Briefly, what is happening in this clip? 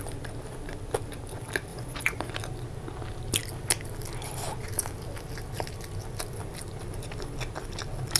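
Close-miked biting and chewing of crisp deep-fried momos: many sharp crunches and crackles of the fried pastry shell over continuous moist chewing.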